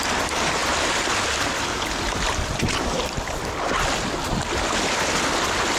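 Wind buffeting the microphone over splashing, sloshing shallow water, with a few sharper splashes about three and four seconds in.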